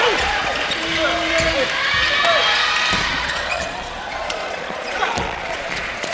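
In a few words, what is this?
voices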